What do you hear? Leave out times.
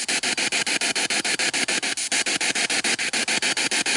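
Ghost-hunting spirit box sweeping radio stations through a small blue Bluetooth speaker.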